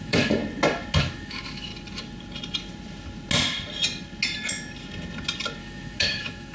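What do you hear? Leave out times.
Scattered metal clicks, clinks and knocks with brief scraping as a finned CPU heatsink is set onto a processor module and screwed down with a screwdriver.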